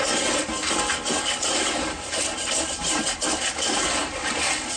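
Dry pigeon feed of corn, peas and small grains being stirred by hand and with a tin can in a feed pan: the grains rustle and rattle, with many small irregular clicks and scrapes.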